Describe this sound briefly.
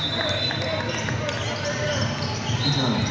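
Basketball game in a gym: a basketball bouncing on the hardwood court, sneakers squeaking, and players, coaches and spectators calling out, all echoing in the large hall.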